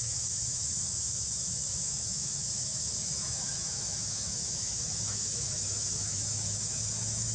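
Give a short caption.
Steady high-pitched chorus of insects shrilling without a break, with a faint low hum underneath.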